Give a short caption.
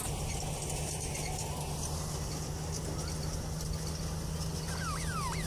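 Balkar B-525 tractor-mounted combine harvester running under load while harvesting: a loud, steady engine drone with the noise of the cutting and threshing machinery.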